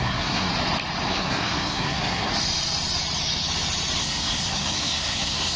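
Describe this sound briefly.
Homemade circular-saw bench, driven by a stationary engine, ripping a coconut-wood log into planks. The engine runs steadily underneath.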